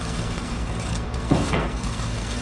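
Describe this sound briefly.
Gas-shielded MIG welder arc crackling steadily as a bead is laid on a cracked steel exhaust pipe, over a low machine hum.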